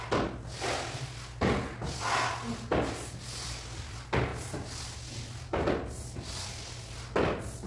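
A floor squeegee pushed in repeated strokes across polished porcelain floor tiles: a series of sliding scrapes, each starting sharply, about one every second and a half.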